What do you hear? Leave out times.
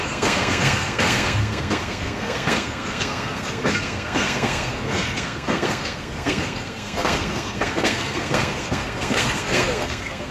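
A moving Pakistan Railways passenger train, heard from an open coach door: the steady running rumble of the coaches, with wheels clicking irregularly over rail joints and yard points.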